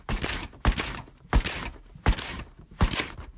Slamming noise
Another sound accomplished downstairs at the bookstore called Nerman's Books and Collectibles on Osborne Street.
I used the fridge door to open and close to record 19 seconds of sound, however, the suction of the sound of the gasket of that refrigerator is heard in this audio to note - listen carefully!
bam, bang, slam, thud